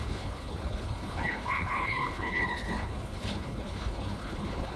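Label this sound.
rooster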